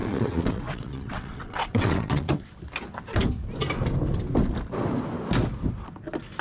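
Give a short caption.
A plastic fishing kayak being slid into a pickup truck's bed: several hollow thuds as the hull knocks against the plastic bed liner, with scraping between them.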